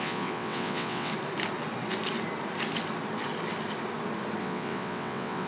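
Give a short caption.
Steady room hum, like an air conditioner or fan, with scattered light clicks and rustles.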